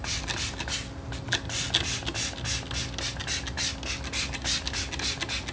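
Trigger spray bottle squirting degreaser onto a bike cassette: a quick, steady series of short hissing squirts, several a second.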